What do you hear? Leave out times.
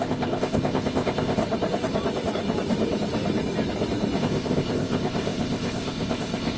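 Baldwin WD 4-6-0 tank steam locomotive running under way, heard from its footplate: a steady, fast, even beat of exhaust and running gear with steam hiss.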